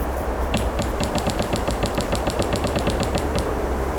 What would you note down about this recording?
recorder touching the trunk of a tree so the vibrations of the tree get picked up as well. the tree is pressing against another tree and you can hear the rubbing of branches and the patting of the trunk (roland r-07)